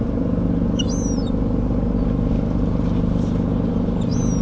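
Steady deep engine drone of a passing offshore supply ship, with a few short high bird calls over it.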